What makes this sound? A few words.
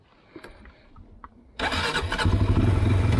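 ATV engine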